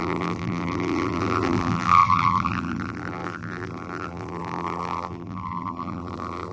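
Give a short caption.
Pickup truck doing donuts: the engine revs up and down in repeated surges while the rear tyres spin and squeal on the pavement.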